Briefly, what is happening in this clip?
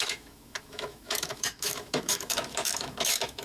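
Ratchet socket wrench clicking in quick runs as the foot peg mounting bolts are wound in, with short pauses between strokes.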